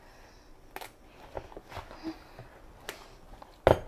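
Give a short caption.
Hands kneading a stiff mandazi dough in a plastic bowl: scattered soft knocks and rubbing.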